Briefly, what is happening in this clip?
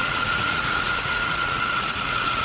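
Motorcycle riding along at a steady cruising speed: engine noise under wind rushing over the bike-mounted camera's microphone, with a steady high whine that drifts slightly in pitch.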